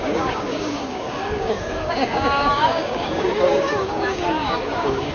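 Spectators chattering at the trackside: several voices talking over one another, with no single clear speaker.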